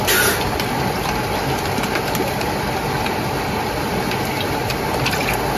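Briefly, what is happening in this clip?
Steady rushing of a flowing mountain river.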